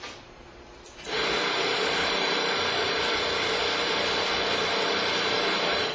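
Backpack-powered portable sander with a disc pad running steadily against a surface for about five seconds, starting about a second in and stopping near the end.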